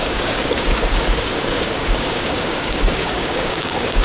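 Steady rushing of a creek running close by. A few sharp clicks near the end as boots are being laced.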